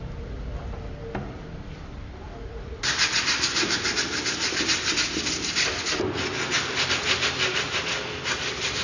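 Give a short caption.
Sandpaper rubbed back and forth by hand over body filler on a plastic motorcycle fairing panel, in quick, even strokes.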